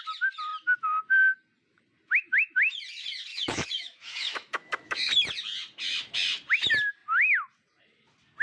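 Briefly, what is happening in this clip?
Indian ringneck parakeets chattering and squawking, with sharp whistled notes that rise and fall, in bursts with short pauses.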